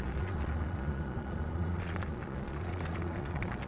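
Steady low background hum with faint scattered clicks.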